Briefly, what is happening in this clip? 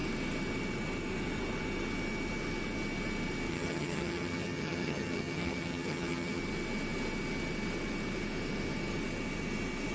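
Steady engine and airflow noise heard inside a passenger aircraft's cabin in flight, with a thin, constant high whine over a dense low rumble.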